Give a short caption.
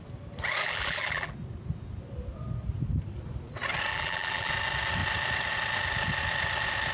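Corded electric detail sander with a triangular pad, part of a 5-in-1 combo power tool, switched on in four runs.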